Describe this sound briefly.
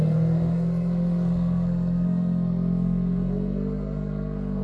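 Side-by-side UTV engine.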